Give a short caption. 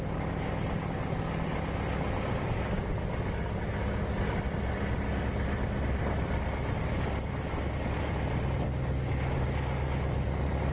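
Passenger ship under way at speed: a steady low engine drone with water rushing along the hull.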